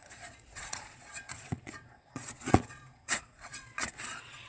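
Small metal trowel digging and scraping into dry, compacted substrate full of roots and stones, giving about six sharp, irregular clinks and scrapes.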